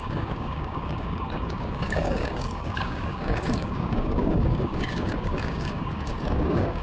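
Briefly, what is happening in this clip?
Road bicycle rolling along asphalt, heard from a camera mounted on the bike: steady tyre hiss and wind on the microphone with low gusts, scattered sharp clicks and rattles as the bike goes over bumps, and a thin steady tone underneath.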